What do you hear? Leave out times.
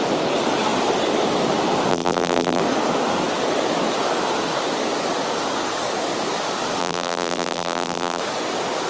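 Ocean surf breaking and washing up on the beach: a steady rush of waves that swells louder now and then.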